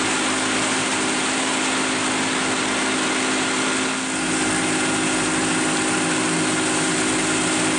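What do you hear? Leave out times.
Lobster boat's engine running steadily under way, over the rush of water and wind.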